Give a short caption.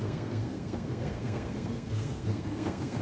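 Sanyo Electric Railway 5000 series electric train departing past the platform, a heavy rumble with its wheels clacking over rail joints and a few brief squeals.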